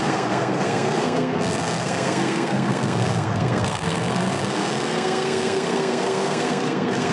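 Several demolition derby car engines running and revving at once, loud and overlapping, their pitches rising and falling.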